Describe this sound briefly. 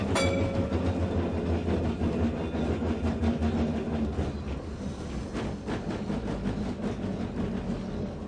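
Vintage electric tram running on its track, heard from inside the wooden car: a steady motor hum under wheel clatter and rattling bodywork.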